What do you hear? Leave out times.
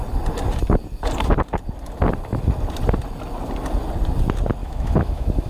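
Full-suspension 29er mountain bike descending a dirt and rock trail: wind buffeting the microphone over the tyres rolling on dirt, with frequent knocks and rattles from the bike as it hits bumps and rocks.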